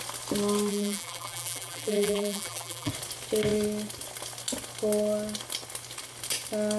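Fried eggs sizzling in hot grease in a pan just after being flipped: a steady hiss with sharp crackles of spattering fat. Over it come five short, steady-pitched low sounds about a second and a half apart.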